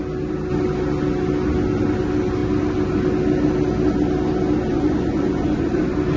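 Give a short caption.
Steady drone of running machinery in a chiller plant room, with a strong, constant mid-pitched hum over a low rumble and hiss.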